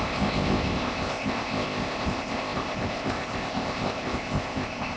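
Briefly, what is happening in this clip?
GWR King class four-cylinder 4-6-0 steam locomotive 6023 'King Edward II' running along the line, heard from the side of its cab as a loud, steady rush of running noise.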